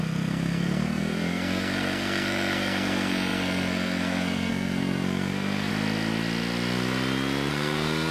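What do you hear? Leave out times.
Honda Vario 125 scooter's single-cylinder engine running and being revved.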